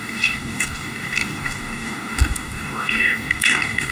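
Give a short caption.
A toddler chewing a mouthful of soft bread: faint, scattered mouth clicks and smacks.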